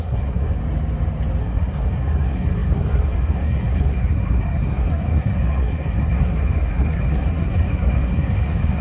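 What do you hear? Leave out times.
Freight train autorack cars rolling past on steel wheels.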